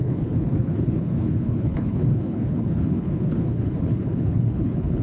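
Steady low rumble of a passenger airliner's cabin noise in flight: engine and airflow noise heard from a window seat over the wing.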